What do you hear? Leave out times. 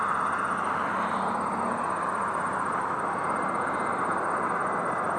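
Jet engine noise from an Airbus A320 airliner: a steady loud rush with a faint high whine.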